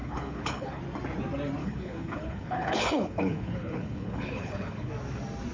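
Chatter and dining-room noise, with one short, loud vocal burst about three seconds in.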